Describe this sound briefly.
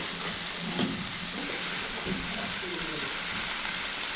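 Cuttlefish sizzling in a hot wok as it is stir-fried, the spatula scraping and knocking against the wok.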